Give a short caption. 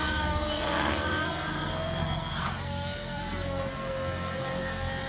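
Radio-controlled model helicopter in flight, its engine and rotor running steadily, the pitch rising and falling again and again as it is flown through manoeuvres.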